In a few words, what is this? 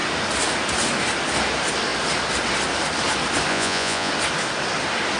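paintbrush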